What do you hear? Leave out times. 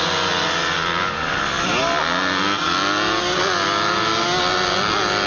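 Dirt bike engines revving and shifting, with several bikes riding together and their pitches rising and falling over one another.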